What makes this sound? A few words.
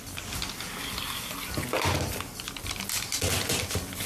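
starter housing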